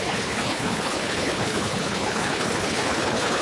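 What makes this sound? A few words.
flowing water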